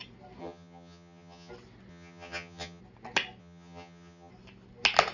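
A cardboard tarot deck box and cards being handled: scattered light taps and rustles, with a sharper pair of clicks about five seconds in.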